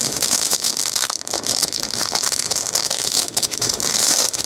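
Clear plastic wrapper of a trading-card pack crinkling as hands tear it open and pull the cards out. It is a rapid, irregular run of small crackles.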